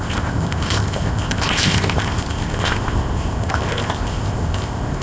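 A hooked fish thrashing and swirling at the water's surface: faint splashes and swishes of water, with a few sharp ticks.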